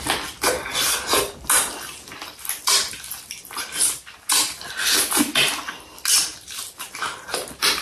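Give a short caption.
Close-up eating sounds from a seafood boil: chewing with many short, sharp clicks and crackles from handling the food and utensils.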